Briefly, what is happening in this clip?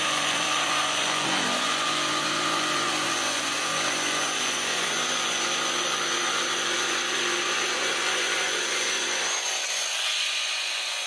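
DeWalt DCS335B cordless barrel-grip jigsaw cutting a curve through 1¼-inch maple: the motor and reciprocating blade run steadily under load.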